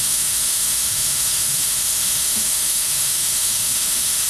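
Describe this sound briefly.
Sliced pork belly with onion and garlic sizzling steadily in hot oil in a non-stick frying pan while being stirred with a wooden spatula.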